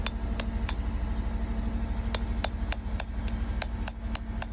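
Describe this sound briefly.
Rock hammer striking a steel chisel to chip hard rock from around an agate nodule: four sharp metallic taps, a pause.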